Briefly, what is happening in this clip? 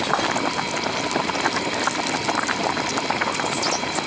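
Spicy fish soup boiling in a large steel wok, a steady crackle of bursting bubbles.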